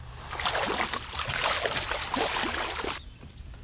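Water splashing and sloshing beside a kayak as a hooked fish thrashes at the surface, with one sharp splash about one and a half seconds in. The splashing stops abruptly about three seconds in.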